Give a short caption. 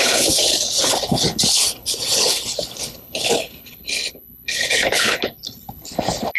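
Handling noise of a polyester drawstring bag being moved and rubbed close to the microphone.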